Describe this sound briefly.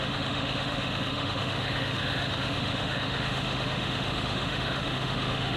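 GE GEK diesel-electric locomotive No. 4037 running steadily as it hauls oil tank wagons slowly past.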